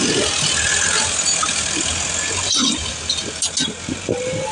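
Massey Ferguson 375 tractor's diesel engine running steadily while it pulls a disc harrow through the soil, with a few sharp knocks about two and a half and three and a half seconds in.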